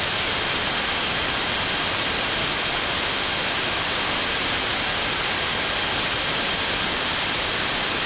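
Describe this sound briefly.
Loud, steady hiss of static with a faint steady high whine running through it, unchanging throughout.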